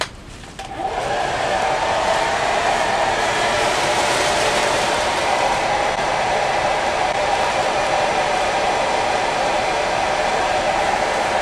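Revlon hand-held hair dryer: a click, then the motor spinning up over about a second and running steadily, blowing into a plastic bag tied over the head.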